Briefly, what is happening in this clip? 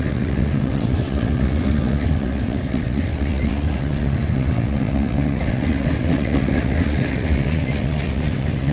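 Freight cars of a long freight train rolling past close by.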